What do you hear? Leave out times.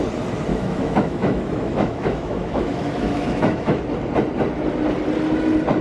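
Kintetsu electric train pulling out and passing close by, its traction motors whining upward in pitch as it gathers speed.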